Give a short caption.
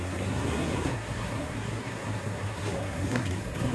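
John Deere Gator utility vehicle's engine running steadily as it drives along at a constant pace.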